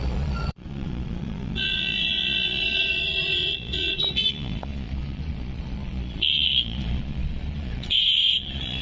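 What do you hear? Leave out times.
Road traffic rumble with vehicle horns honking.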